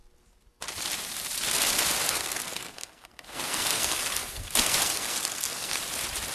Rustling Packing Paper
Rustling around and crushing packing paper.